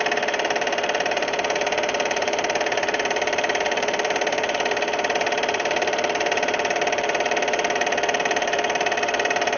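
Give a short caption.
Steady mechanical whirr and hum of a running motor, continuous and even throughout.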